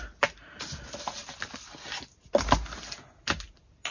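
Collage-covered board panels rustling and knocking on a tabletop as they are handled and turned over, with a few sharp knocks, the loudest about two and a half seconds in.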